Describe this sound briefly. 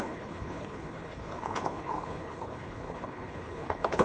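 Plastic balls clicking and clattering around the Petstages Cheese Chase ball track as a kitten bats at them, in irregular flurries of sharp clicks.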